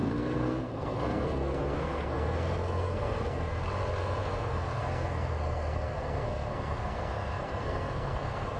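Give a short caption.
Enduro motorcycle engine heard from on board while riding a rough dirt trail, running steadily under changing throttle.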